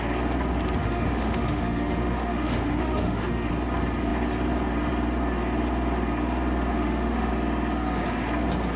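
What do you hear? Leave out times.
Kubota tractor's diesel engine running steadily while its front-end grapple works into brush.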